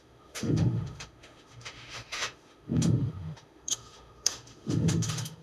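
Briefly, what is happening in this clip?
Gold rings clicking faintly against each other and the paper as they are picked up and sorted by hand, in short scattered clinks, with a few low muffled bumps of handling.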